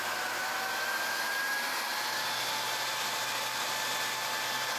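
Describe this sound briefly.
Twin cooling fans of a Murata D1U-W-2000-48 server power supply running at high speed with a steady rushing whine.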